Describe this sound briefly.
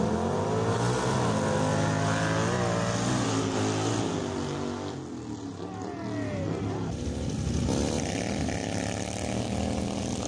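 Two racing lawn tractors' engines revving hard as they launch and accelerate away down a drag strip.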